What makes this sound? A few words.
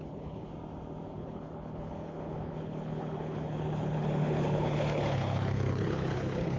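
quad bike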